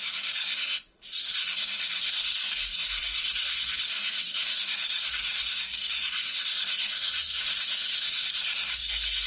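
SB7 spirit box sweeping through radio stations, giving a steady hiss of radio static. The static cuts out briefly about a second in, and faint ticks recur about every second and a half.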